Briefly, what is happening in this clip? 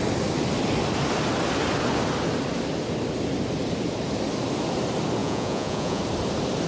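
Atlantic surf breaking and washing up a sandy beach.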